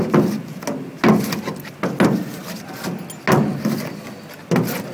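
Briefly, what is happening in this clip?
Squeegee strokes and a wooden-framed silkscreen working against the side panel of a van.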